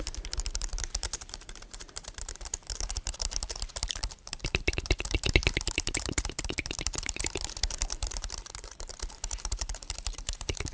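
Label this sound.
computer keyboard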